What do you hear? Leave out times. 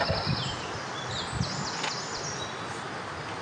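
A songbird singing three short phrases of fast, high trilled notes over a steady outdoor background hiss.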